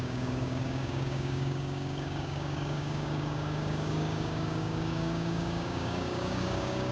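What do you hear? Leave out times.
Pro stock pulling tractor's turbocharged diesel engine working at full load during a pull.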